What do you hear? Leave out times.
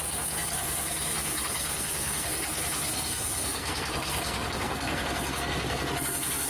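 Mobile bandsaw sawmill driven by a diesel engine, running steadily while a log is fed through the band blade.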